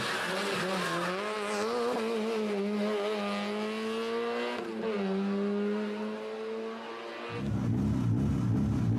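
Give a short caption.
A small hatchback race car's engine. First it revs and comes off the throttle through a hairpin. After a sudden cut it idles loud and lumpy close up.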